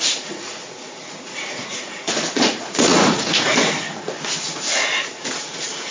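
A child's quick footsteps on a wooden floor, then one heavy thump about three seconds in as she lands a tumbling move on the floor mat, followed by a few lighter steps.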